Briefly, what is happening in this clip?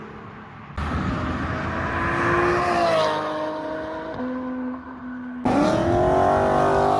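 A series of cars accelerating hard away from a car meet, one after another, each engine's pitch climbing, dropping at a gear change and climbing again before fading, with the hiss of road traffic between passes.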